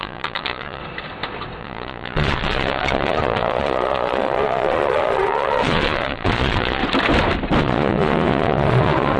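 Car crash heard from inside the car through its dashcam: road noise, then a little over two seconds in a sudden loud impact, followed by several seconds of continuous crashing, scraping and cracking as the car spins across the road.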